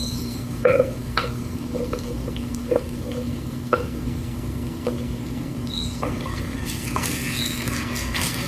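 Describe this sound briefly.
A wooden spoon tapping and stirring thick masala in a cast-iron skillet.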